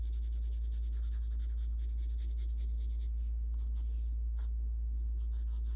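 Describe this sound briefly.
Graphite pencil scratching on sketchbook paper in many short, irregular shading strokes, over a steady low hum.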